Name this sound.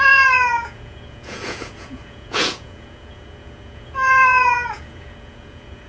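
cat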